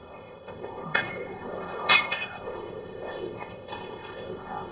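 Metal mixing bowl clinking as fish pieces are mixed by hand in a masala marinade: a clink about a second in and a louder one about two seconds in, each with a brief ring, over faint handling sounds.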